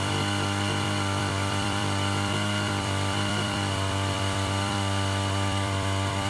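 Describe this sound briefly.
Zomax ZM5603 two-stroke chainsaw with a 22-inch bar and ripping chain, mounted in a rail mill and running under load as it rips lengthwise through a log.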